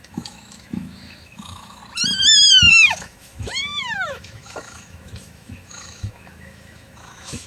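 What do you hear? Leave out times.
Newborn kittens giving short, high, arching squeaks several times.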